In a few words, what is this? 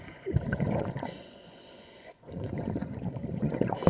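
diving regulator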